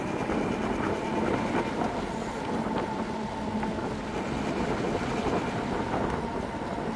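Eahora Romeo 2 electric bike's hub motor running while riding: a steady low hum with a higher steady whine over road and wind noise. This is the noise the owner is worried about, coming from the front wheel motor and at times from the rear.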